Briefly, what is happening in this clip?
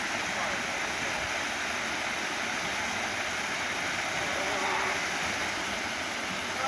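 Small waterfall pouring over rock ledges into a pool: a steady rush of falling water.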